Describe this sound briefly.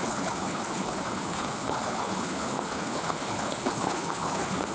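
Steady background hiss with a faint low hum, broken by scattered small clicks and taps.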